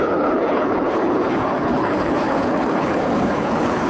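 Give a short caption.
Airbus A380 with four Rolls-Royce Trent 900 turbofans passing low on final approach.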